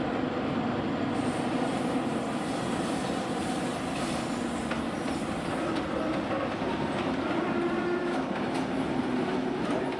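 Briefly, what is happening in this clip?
Diesel freight locomotive running under load as it hauls a train of loaded coal wagons past, the wagons' wheels clattering and squealing on the curving track.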